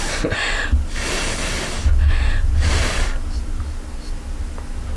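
A person blowing on a chip of hot buffalo chicken dip to cool it: several airy puffs of breath in the first three seconds, the last and longest the loudest, with a low rumble of breath on the microphone. After that only a few faint clicks.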